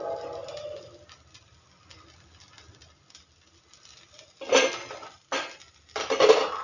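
A masala dosa sizzling faintly on a hot dosa tawa. A sharp clink comes at the start, and louder handling knocks and scrapes come about four and a half seconds in and again near the end.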